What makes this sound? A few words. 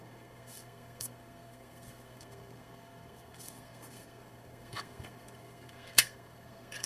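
lighter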